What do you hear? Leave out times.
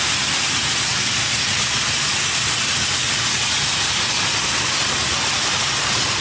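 Steady hiss with the faint running of a battery-powered Thomas toy engine on plastic track.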